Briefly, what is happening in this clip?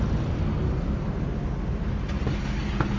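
Street traffic noise with a car engine running close by as a steady low hum.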